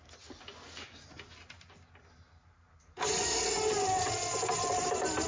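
1964–66 Ford Thunderbird rear quarter-window regulator driven by its electric window motor. The motor starts about three seconds in and runs steadily for about two and a half seconds before stopping. A crackle runs through the motor sound, and it comes from the regulator's counterbalance spring, which is exceptionally noisy.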